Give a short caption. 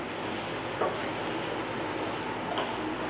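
Cubed potatoes sizzling as they fry in hot oil in a nonstick frying pan, stirred with a spatula that clicks against the pan a few times.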